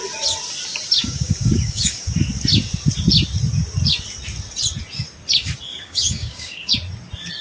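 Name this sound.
bird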